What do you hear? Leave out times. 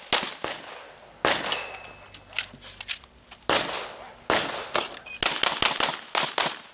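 Pistol shots in quick pairs and short rapid strings, repeated many times. Some shots are sharp and loud, others fainter.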